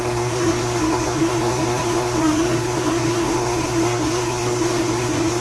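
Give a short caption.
Single-engine light aircraft's engine and propeller running steadily in cruise flight, heard from inside the cockpit as a loud, even drone with a fixed pitch.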